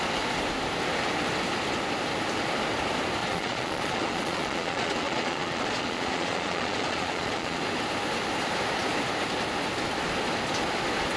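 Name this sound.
rain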